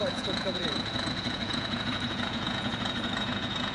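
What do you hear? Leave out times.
A distant tractor-bulldozer's engine running as it approaches, a steady low rumble.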